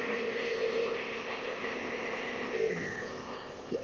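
Countertop blender running, pureeing charred tomatoes, onion and garlic into a sauce. Its motor is switched off near the end, and the whine falls in pitch and fades as the blades spin down.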